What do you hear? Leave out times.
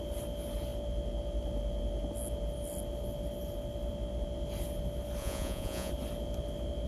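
Steady low room hum and rumble from machinery such as ventilation, with a constant whine running through it and a few faint rustles.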